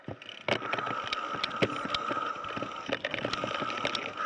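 Mountain bike rolling down a rocky dirt trail, getting going within the first second: tyres crunching over rock and dirt, the bike rattling and knocking sharply over bumps, with a steady high buzz underneath.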